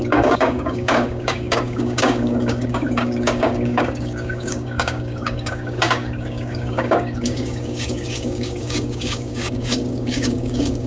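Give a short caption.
Solvent parts washer running with a steady pump hum and flowing solvent, as small metal power-ratchet parts clink against the tub.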